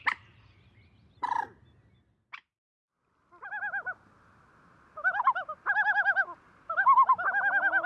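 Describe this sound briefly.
Recorded water-bird calls in three runs.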